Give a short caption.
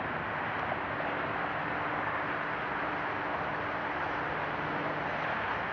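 Diesel freight locomotives running as they approach slowly, a low engine hum that changes pitch now and then, over a steady hiss of background noise.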